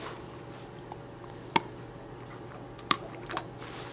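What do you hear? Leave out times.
Border collie chewing and gnawing the crunchy cone of an ice cream cone dog treat: scattered crunches and crisp clicks.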